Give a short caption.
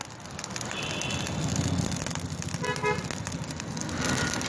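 Blacksmith's forge fire crackling over a steady low hum, with scattered, irregular sharp clicks and knocks.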